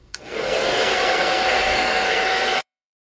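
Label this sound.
hair dryer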